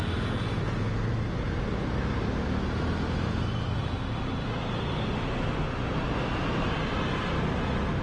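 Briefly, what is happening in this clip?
Riding noise from a Yamaha motorcycle in city traffic: steady wind rumble on the camera microphone.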